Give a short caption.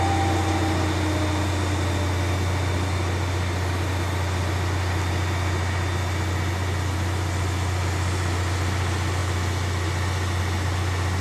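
A steady low engine drone, like an idling engine, unchanging throughout.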